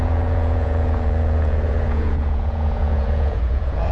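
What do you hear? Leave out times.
John Cooper Works Mini's engine and exhaust under spirited driving, the pitch falling off and climbing again with throttle and gears.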